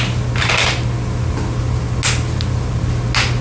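About half a dozen faint, sharp, unevenly spaced clicks of plastic ball-and-stick molecular model pieces being handled.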